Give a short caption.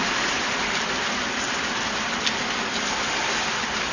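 Steady rain falling on a road, with scattered louder drops.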